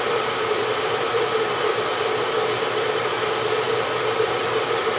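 Steady background room noise: a constant low hum and hiss with a faint steady whine, and one small click just at the start.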